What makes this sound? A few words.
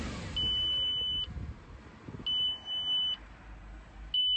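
car warning chime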